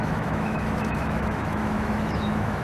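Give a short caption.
Steady outdoor background noise with a low hum.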